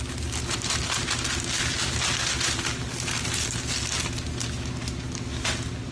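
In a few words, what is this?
plastic packaging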